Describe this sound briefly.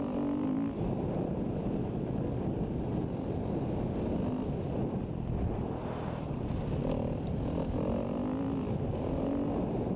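KTM 250 EXC enduro motorcycle engine revving up and down as the bike is ridden through the gears, with wind buffeting the microphone throughout.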